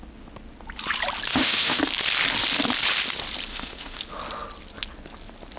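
Ice-cold water poured over a person in a cold outdoor shower, one splashing gush that starts about half a second in and lasts about two and a half seconds before tailing off.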